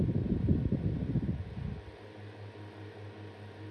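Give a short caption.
12-inch rotating box fan running.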